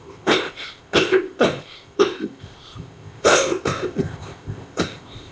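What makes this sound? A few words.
cough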